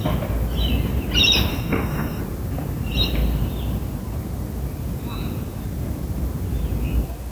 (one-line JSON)
{"title": "Hercules St, Dulwich Hill NSW, Australia - Skateboard Park", "date": "2017-09-22 13:15:00", "description": "Skateboarders, cars passing & a plane", "latitude": "-33.91", "longitude": "151.14", "altitude": "16", "timezone": "Australia/Sydney"}